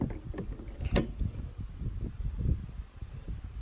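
J1772 charging plug being handled and pushed back into a Toyota RAV4 EV's charge port: soft knocks and rustling with a sharp click a little over a second in. The plug is being reseated to restart charging, which keeps stopping with a system malfunction message.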